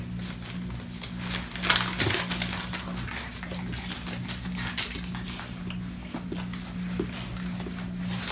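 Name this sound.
puppy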